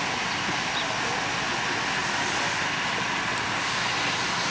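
TU2 narrow-gauge diesel locomotive's V12 diesel engine running steadily while it shunts slowly.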